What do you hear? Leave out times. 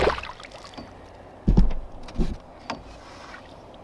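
A hooked crappie splashing and thrashing at the water's surface.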